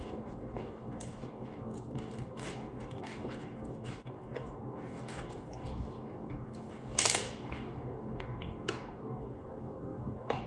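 Close-up mouth sounds of chewing food, with small wet clicks throughout. About seven seconds in there is a louder crackle as a plastic water bottle is handled and uncapped.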